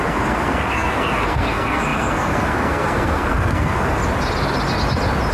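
Steady outdoor background hiss with faint small-bird chirps about half a second in and a short, fast bird trill near the end.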